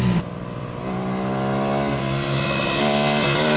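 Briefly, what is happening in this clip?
Small dirt bike engine revving, its pitch climbing and dropping again and again as it accelerates and eases off.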